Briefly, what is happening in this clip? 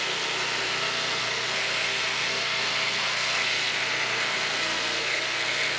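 Gas-engine portable band sawmill running steadily under load as its band blade cuts a slab through a very hard pecan log. The sound is a constant engine drone with a steady higher whine over it.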